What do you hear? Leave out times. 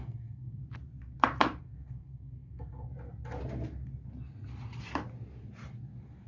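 Handling noise of a phone held close to its microphone: scattered knocks, taps and rubs as it is moved and gripped, over a steady low hum.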